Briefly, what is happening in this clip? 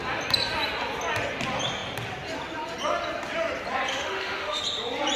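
Basketball bouncing on a hardwood gym floor amid many voices, players and spectators calling out and chattering, echoing in a large gymnasium.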